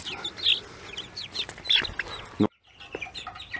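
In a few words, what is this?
chicks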